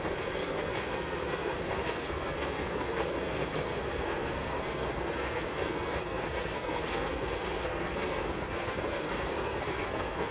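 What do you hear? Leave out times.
Freight train cars rolling past at a steady pace: an even, continuous rumble of wheels on the rail, with no horn.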